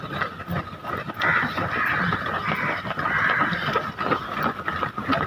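Footfalls of a pack of marathon runners passing on an asphalt road, many quick irregular steps, over a haze of distant voices and shouts with a steady high tone in the background.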